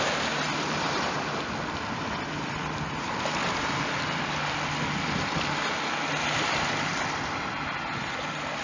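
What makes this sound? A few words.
waves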